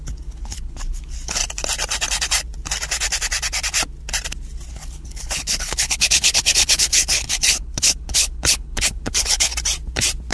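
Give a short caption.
Sandpaper rubbed back and forth over thin wooden 3D-puzzle pieces, smoothing them with quick rasping strokes.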